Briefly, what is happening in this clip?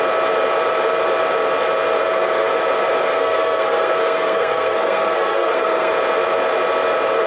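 Hair dryer running steadily: an even rush of air with a constant whine held on a few fixed pitches.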